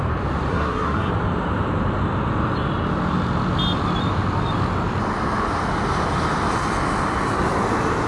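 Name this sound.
jet engine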